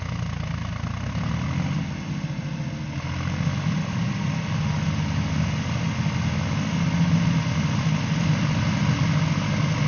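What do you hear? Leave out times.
Massey Ferguson 266 Gold 4x4 diesel tractor running steadily as it works a shredder through brush, the engine note growing louder as it comes closer.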